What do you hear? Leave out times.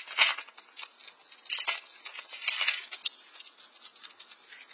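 Raccoon eating dry cat kibble from a steel bowl.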